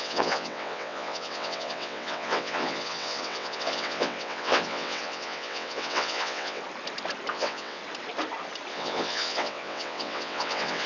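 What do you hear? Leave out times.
Steady wind and sea noise on a small fishing boat, with a dense patter of fine clicks throughout and a few louder clicks now and then.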